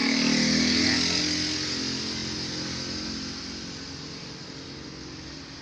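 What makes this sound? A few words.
scooter engine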